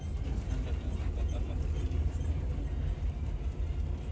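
Old hardtop 4x4 jeep driving over a rough dirt track, heard from inside the cabin: a steady low engine and road rumble with faint rattles.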